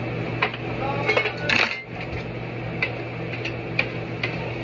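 Dishes, pots and utensils clinking and knocking, a string of separate sharp clinks with a busier cluster between about one and two seconds in, over a steady low hum.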